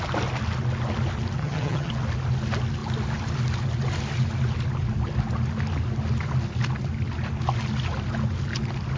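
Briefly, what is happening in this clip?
A steady low drone with a faint wash of small waves lapping at the shoreline.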